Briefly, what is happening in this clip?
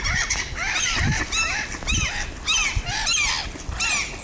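Gulls and mallard ducks calling as they crowd in to be fed.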